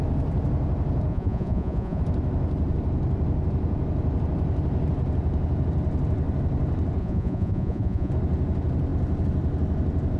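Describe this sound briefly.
Bus engine running steadily, heard from inside the passenger cabin.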